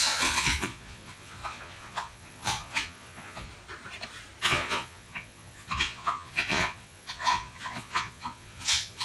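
Irregular light clicks and knocks of hands handling a small Intel NUC mini PC and fitting its bottom cover back on.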